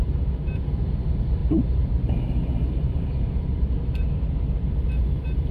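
ATM keypad beeping as keys are pressed: one beep, a longer tone, then a quick run of about five beeps near the end, over the steady low hum of an idling car engine. A brief rising squeak about one and a half seconds in.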